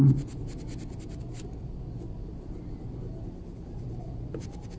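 Red coloured pencil stroked rapidly back and forth on drawing paper, a faint fine scratching that eases off in the middle and picks up again near the end. A short bit of voice comes right at the start.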